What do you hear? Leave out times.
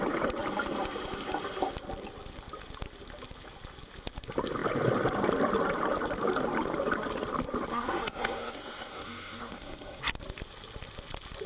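Scuba diver's regulator breathing underwater: a short high hiss on each inhale.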